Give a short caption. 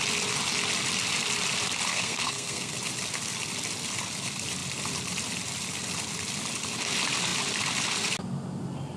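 Steady rushing of running water, a constant hiss with no rhythm.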